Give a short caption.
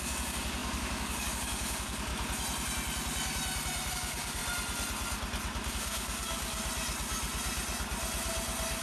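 Engine-driven band sawmill running and cutting a sengon (albizia) log: the engine beats steadily under the hiss and whine of the blade going through the wood.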